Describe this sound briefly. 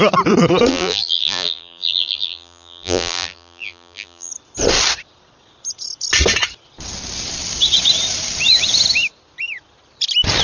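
Short bursts of a tiny trowel scraping and scooping sand and tipping it into a small bucket, each burst cutting off suddenly into silence.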